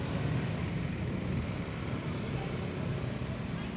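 Steady street traffic noise: a low, even rumble of road vehicles.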